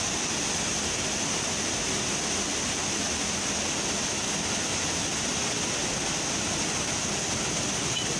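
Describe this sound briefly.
Waterfall swollen with brown floodwater, pouring down a rock face as a steady, unbroken rush of falling water.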